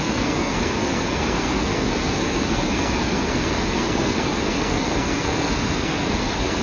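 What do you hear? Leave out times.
Steady rushing of river water pouring over a dam and churning below it, an even noise with no breaks.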